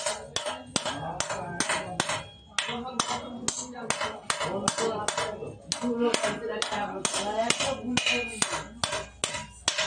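A hammer tapping on metal in a quick, steady rhythm of about three to four strikes a second.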